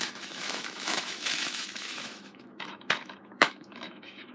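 Plastic wrapping on a DVD case crinkling and rustling for about two and a half seconds, then two sharp clicks, about half a second apart, as the plastic case is snapped open.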